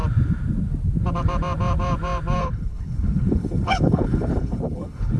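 Goose call blown to imitate Canada geese: a single honk, then a quick even string of about seven clucks, then a sharp rising note about four seconds in, meant to turn a distant single goose toward the decoys. Low wind rumble runs underneath.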